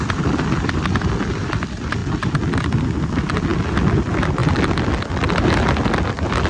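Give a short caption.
Heavy rain pouring, a dense steady hiss with a low rumble underneath that swells and eases.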